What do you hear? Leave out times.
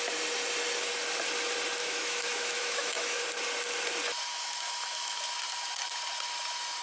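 Shop vacuum running steadily with scattered clicks as it sucks up MDF dust and chips.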